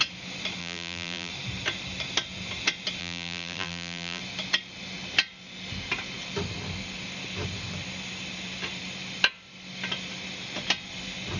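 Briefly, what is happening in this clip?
Ratchet wrench clicking in short irregular runs as a ball-joint nut is tightened, over a steady hiss and low hum.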